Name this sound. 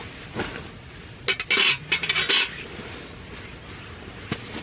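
camp table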